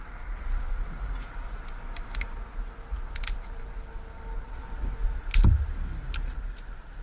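Small twigs and branches being handled and snapped by hand: a scatter of sharp clicks and cracks, the loudest about five and a half seconds in.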